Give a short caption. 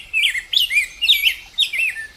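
Male rose-breasted grosbeak singing rapid, warbled phrases.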